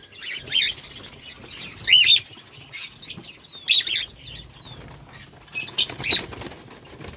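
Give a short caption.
A flock of cockatiels flapping about in a wire-mesh cage, with many short chirping calls throughout.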